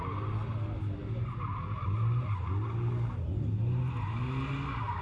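A car engine revving up and down again and again as it is driven hard through a slalom course. Several times the tyres scrub and squeal through the turns.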